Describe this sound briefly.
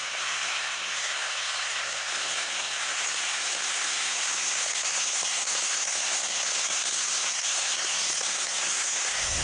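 Model electric trains (JR Kyushu 813 series and 787 series models) running on model track.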